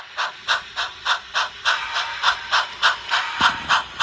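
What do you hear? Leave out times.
Sound-equipped HO scale 4-4-0 steam locomotive model chuffing steadily as it runs, with even, rapid exhaust beats over a steam hiss.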